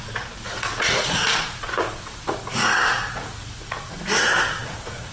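Handling noise from the plastic housing of a Nellcor N-600x pulse oximeter as it is turned over and its bottom screws are taken out: a few light clicks and two longer soft rustles.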